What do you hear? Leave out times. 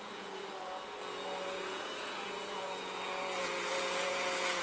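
Bissell PowerForce Compact upright vacuum cleaner switched on after two faint clicks.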